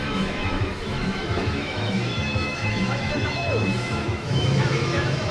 Ambient sounds of sea and people and amusements at Herne Bay, Kent, UK in the last week of July 2021. Things were probably a little quieter than usual because of coronavirus even if the official lockdown ended a week or so earlier.
Herne-Bay, ambient, field-recording, seaside